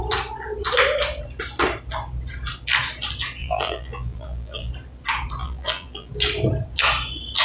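Close-up wet eating sounds of rice and curry eaten by hand: irregular lip smacks and squishy chewing clicks, with fingers squishing rice and gravy on the plate. The loudest smacks come about half a second in, around two and a half seconds in and near the end.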